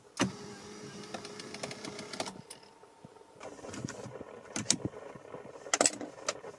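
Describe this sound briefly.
Mercedes-Benz SmartKey jingling and clicking as it is handled, pushed into the dashboard ignition slot and turned.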